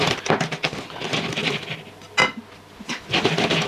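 A kitchen utensil mashing ripe bananas with sugar in a mixing bowl, scraping and knocking against the bowl. About two and a half seconds in there is one sharp ringing clink of the utensil striking the bowl.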